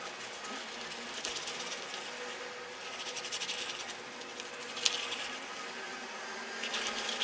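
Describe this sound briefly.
Plastic squeeze bottle laying a line of white paste onto cloth, heard as a fast buzzy crackle in spells.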